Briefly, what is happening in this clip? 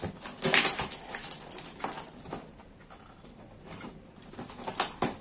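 Fingernails scratching and picking at packing tape on a cardboard box, with irregular small scrapes, crinkles and taps.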